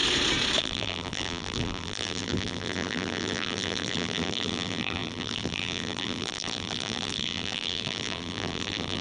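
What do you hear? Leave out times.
Metal fire-brigade ladder clanking and knocking as it is slid down off a fire engine's roof and handled, many sharp metallic knocks and clinks scattered throughout.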